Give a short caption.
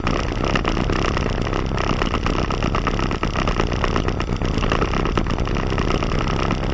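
Diamond DA20-C1's four-cylinder Continental IO-240 engine and propeller running at low taxi power, a steady drone heard from inside the cockpit.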